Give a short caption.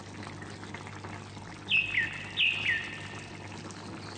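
Birds chirping.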